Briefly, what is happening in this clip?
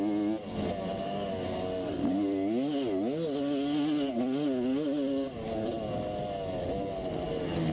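Pre-1990 Honda CR250 two-stroke single-cylinder motocross engine, heard from on the bike as it is ridden.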